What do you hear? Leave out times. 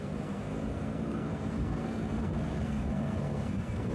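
Small motor scooter engine running close by over a steady low traffic rumble.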